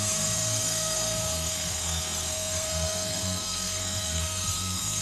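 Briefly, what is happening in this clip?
Tarot 450 Pro electric RC helicopter in flight and hovering: its brushless motor and spinning rotors make a steady whine whose pitch holds level throughout.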